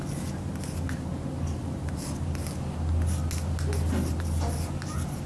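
Chalk writing on a blackboard: a string of short taps and scratches as the letters are written. A steady low hum runs underneath.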